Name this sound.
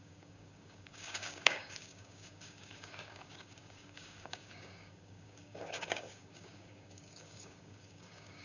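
paper packaging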